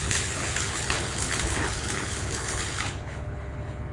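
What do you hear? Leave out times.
Stick (MMA) welding arc crackling and spitting as a rod is run along joints of a steel frame.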